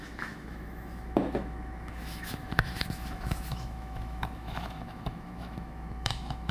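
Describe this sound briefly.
Steady low hum with a faint steady high tone, and scattered sharp clicks and light knocks of small objects being handled.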